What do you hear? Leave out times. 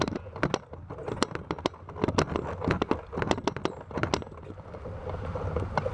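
A sit-on-top fishing kayak being dragged out of the water up a grooved concrete boat ramp, its hull scraping and knocking rapidly and irregularly over the ridges.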